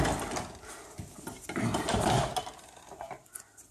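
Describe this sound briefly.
Indoor door slammed shut.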